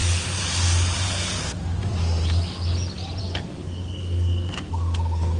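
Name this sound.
spray bottle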